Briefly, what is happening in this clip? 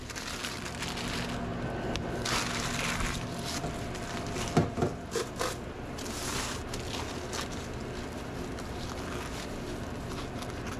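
Sandwich-counter handling sounds: packaging crinkling in several short spells, with a few knocks, over a steady hum.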